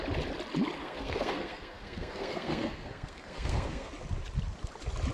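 Small waves lapping and splashing against a rock shoreline, with gusts of wind rumbling on the microphone.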